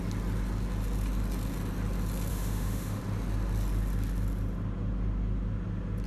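Steady low machine hum with a regular pulse, under a hiss that fades about five seconds in.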